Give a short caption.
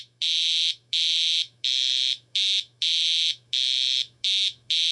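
Piezo buzzer of a door alarm going off as the magnet is pulled away from its reed switch.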